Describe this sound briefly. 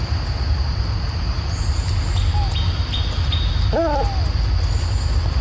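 Forest ambience: insects drone steadily at a high pitch.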